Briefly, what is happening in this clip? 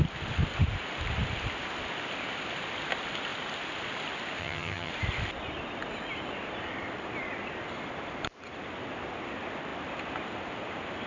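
Steady rush of running water from a stream swollen after a flood.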